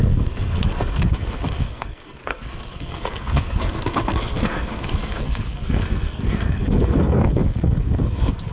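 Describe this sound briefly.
Kona mountain bike descending a rough, rocky trail at speed: tyres crunching and knocking over stones, the bike rattling over the impacts, with wind buffeting the handlebar camera's microphone. The noise eases briefly a few times before picking up again.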